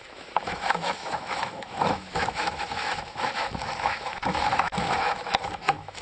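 Handling noise right at a kayak's deck: irregular knocks, clicks and scraping as a gloved hand works on the deck close to the microphone, with clothing rustling.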